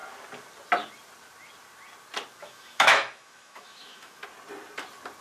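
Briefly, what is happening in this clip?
Small wooden box on an old dresser knocking, clicking and creaking as it is worked back and forth to pull it loose. Irregular wooden knocks.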